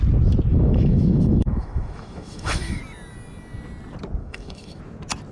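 A cast with a baitcasting rod and reel: a quick swish of the rod, then the reel's spool whirring as the line pays out, its whine falling as it slows, then a few sharp clicks from the reel. Before the cast, a loud low rumble cuts off abruptly.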